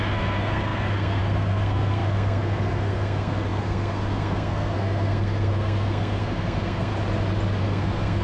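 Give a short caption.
Hydroelectric power station running: a steady, loud machine hum with a strong low drone and fainter higher tones over an even broad noise.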